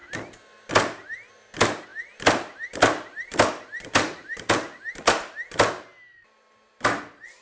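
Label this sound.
framing nailer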